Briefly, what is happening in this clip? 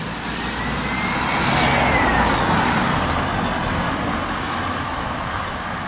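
A police car drives past on the road.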